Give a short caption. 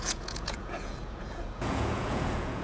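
Steady low background rumble and hiss.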